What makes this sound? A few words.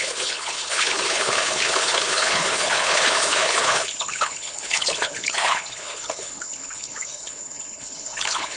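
water splashing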